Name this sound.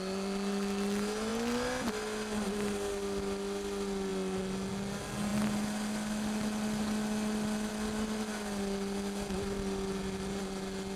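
motorcycle engine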